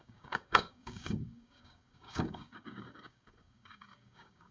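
Small scissors snipping through thin paper, a few separate snips with some paper rustling between them.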